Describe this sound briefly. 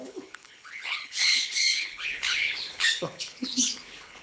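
Sun conures screeching.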